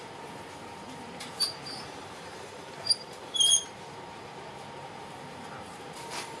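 Tortilla machine running with a steady hum while masa is rolled and cut into corn tortillas. A few short, high squeaks come through it about one and a half and two and a half seconds in, the last two the loudest.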